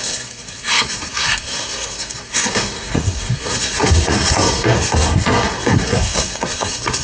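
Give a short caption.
Black plastic garbage bags rustling as they are handled.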